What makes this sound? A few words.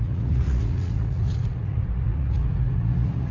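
engine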